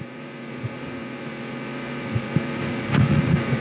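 Steady hum from the microphone sound system, several even tones at once, slowly growing louder, with a few faint knocks and a click about three seconds in.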